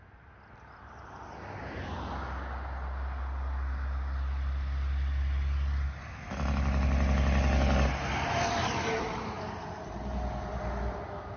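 Diesel tri-axle dump truck approaching, driving past close by and pulling away. Its engine sound builds steadily, drops out briefly about halfway through, then comes back at its loudest as the truck goes by before fading.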